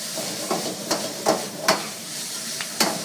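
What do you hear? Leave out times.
Food sizzling in a wok while a metal spatula scrapes the pan and strikes it in several sharp, irregular clanks as the food is stirred and tossed.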